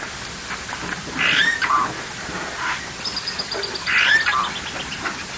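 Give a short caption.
Wild bird calls.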